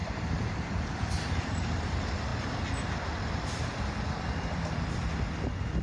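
Outdoor road traffic noise mixed with wind buffeting the microphone: a steady, dense rumble.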